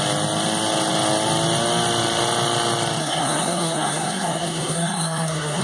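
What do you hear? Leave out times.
Mercury 4 HP outboard motor running in a test barrel of water.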